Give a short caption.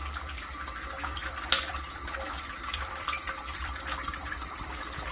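Water sloshing and dripping, with many small pops and splashes as Clarias catfish mouth and gulp at the pond surface. A steady low hum and a thin steady high tone run underneath.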